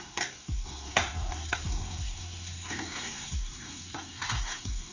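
Metal spatula stirring freshly added chopped carrot and beans through frying onion and tomato in a nonstick kadai, with irregular scrapes and knocks against the pan. The vegetables sizzle in the hot oil as they are sautéed.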